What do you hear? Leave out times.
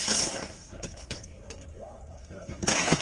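Ice poured from a metal scoop into a fish bag, rattling and clinking over the fish.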